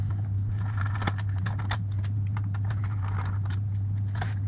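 Screws being undone from the plastic base of a Dell Latitude CPi laptop with a small screwdriver: scattered small clicks, ticks and short scrapes, over a steady low hum.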